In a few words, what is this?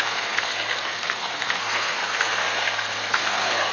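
water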